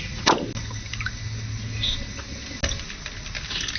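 Water running from a garden hose into a stretchy water-filled balloon toy, a steady low rushing. A short falling squeak comes about half a second in, and a single click near three seconds.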